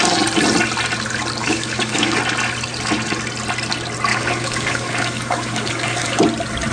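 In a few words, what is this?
toilet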